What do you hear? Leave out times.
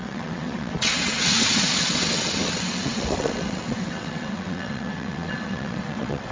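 Standing NJ Transit commuter train with a steady low hum.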